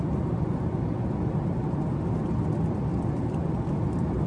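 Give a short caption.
Steady cabin drone of a Boeing 767-400 in cruise: engine and airflow noise, heaviest in the low range, with a few faint light ticks here and there.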